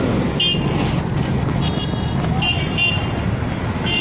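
Chennai city buses' engines running close by in traffic, with about four short vehicle-horn toots, two of them close together near the middle.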